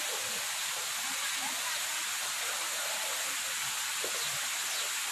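Water from a small rock spring trickling and splashing down wet stone into a channel: a steady hiss.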